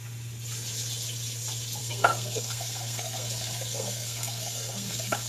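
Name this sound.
faucet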